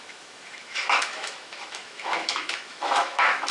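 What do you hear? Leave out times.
Gloved hands handling a bundle of plastic ink-supply tubes over a plastic inkjet printer. There are irregular light clicks, knocks and rubs.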